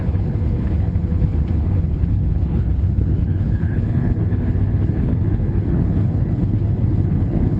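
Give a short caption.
Steady low rumble of an Airbus A321's engines and airframe, heard inside the cabin over the wing as the jet taxis onto the runway.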